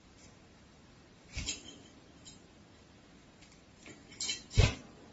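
Budgerigar preening, its beak making a few quiet, scattered clicks and snips in its feathers, the loudest two close together near the end.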